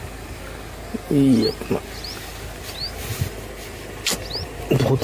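A bird chirping: short, high, rising calls every second or so over a quiet outdoor background, with a man's brief low hums and one sharp click about four seconds in.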